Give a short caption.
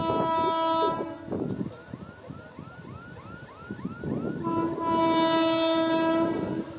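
Electric locomotive horn sounding two long, steady blasts.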